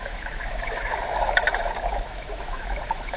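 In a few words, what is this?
water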